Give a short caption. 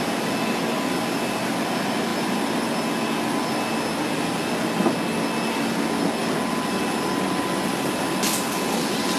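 Steady whir of a running automatic mung bean cake frying line, its electric motors and conveyor going without a break.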